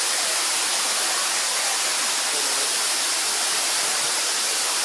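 Waterfall pouring down a rock face into a pool: a steady, even rush of falling water.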